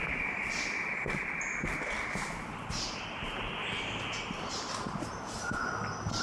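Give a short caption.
Footsteps of a hiker walking at a steady pace on a dirt forest track strewn with leaf litter, faint and regular.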